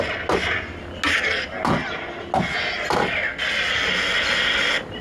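Lightsaber soundboard (Crystal Focus v8 running the 'Fates' sound font) playing a string of six sharp clash sounds through the hilt's speaker, about two-thirds of a second apart, as the blade is swung. Near the end, a steady buzzing hiss for about a second and a half.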